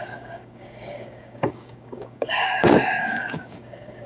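A teenage boy's high, strained cry of pain from the burning heat of a super-hot chili chip, lasting about a second in the second half, with a sharp knock in the middle of it. A shorter similar cry fades out right at the start.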